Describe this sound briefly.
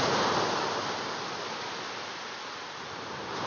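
Ocean surf: a steady wash of waves that fades down.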